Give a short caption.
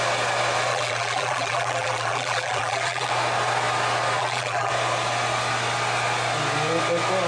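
Electric hair dryer blowing steadily, with a constant hum under its rushing air, drying a cat's fur.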